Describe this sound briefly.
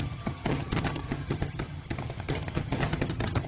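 Big aerial fireworks display.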